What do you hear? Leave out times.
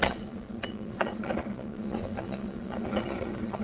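Steel gears and clutch collars of an Eaton RTLO16913A 13-speed truck transmission clicking and clinking irregularly as the gear train is turned by hand and shifted into each gear to check it, over a steady low hum.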